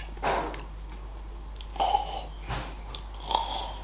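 Eating with a fork from a plate: the fork scrapes and clinks on the plate, with two sharp ringing clinks about two seconds in and again about three and a half seconds in, and chewing in between.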